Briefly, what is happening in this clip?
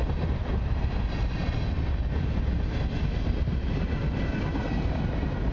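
Freight train's tank cars and boxcars rolling past, a steady rumble and rattle of steel wheels on the rails.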